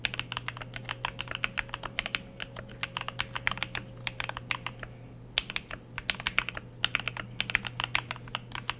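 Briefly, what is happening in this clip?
Typing on a Keychron K4 V2 mechanical keyboard with Gateron Red linear switches: fast, continuous key clacks with a few brief pauses.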